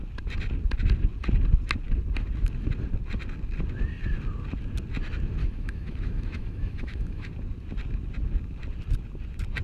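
Horse moving at speed over grass, heard from the saddle: steady hoofbeats with many short sharp clicks, under a heavy rumble of wind buffeting the helmet camera's microphone.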